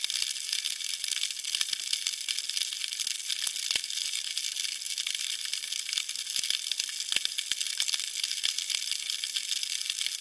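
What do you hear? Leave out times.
Underwater shoreline sound: a dense crackle of sharp clicks over a rushing hiss of water.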